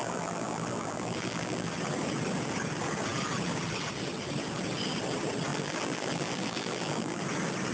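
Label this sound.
tsunami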